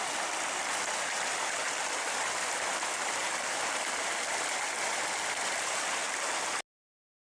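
Water of a small waterfall pouring over a concrete weir edge, a steady rushing hiss; it cuts off suddenly about six and a half seconds in.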